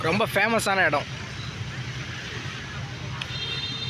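Steady low rumble of road traffic, cars and motorbikes, with a person's voice speaking briefly in the first second. A short, thin high tone sounds near the end.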